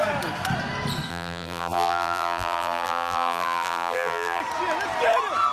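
Basketball being dribbled on a hardwood gym floor, with sharp bounces and thumps, under the voices of spectators. One long drawn-out shout begins about one and a half seconds in.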